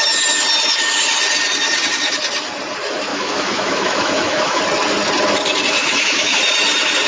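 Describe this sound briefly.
Band saw running and cutting through a wooden board, its blade rasping through the wood over a steady motor whine. The cutting sound lets up briefly a few times as cuts end and new ones begin.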